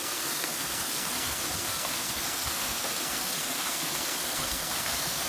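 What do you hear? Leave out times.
Water from an artificial rock waterfall fountain splashing steadily down the rocks into a shallow pool.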